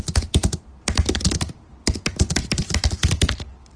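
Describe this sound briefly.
Typing on a computer keyboard: fast runs of keystrokes broken by short pauses.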